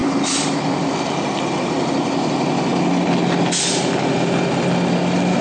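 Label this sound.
truck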